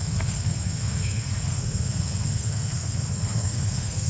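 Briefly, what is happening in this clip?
Steady, high-pitched chorus of insects over a low, steady rumble.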